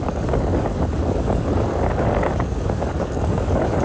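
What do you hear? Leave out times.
Wind buffeting the microphone while riding a bicycle along a road, a steady rushing noise.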